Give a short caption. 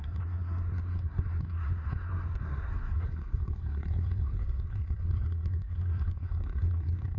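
Steady low rumble of a vehicle being ridden along a bumpy dirt trail, with frequent knocks and rattles over the bumps.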